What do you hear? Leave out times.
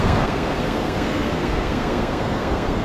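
Ocean surf washing against rocks, with wind rumbling on the microphone.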